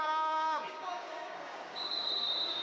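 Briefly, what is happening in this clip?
Indoor futsal match in an echoing sports hall: players and bench shouting, with the ball being kicked and bouncing on the hard court.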